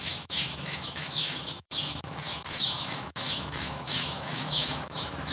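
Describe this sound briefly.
Kamisori straight razor scraping through four-to-five-day beard stubble.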